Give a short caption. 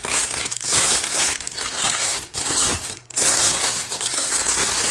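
Paper wrapping crinkling and rustling continuously as it is unwrapped by hand from around a new handbag, with brief pauses between handfuls.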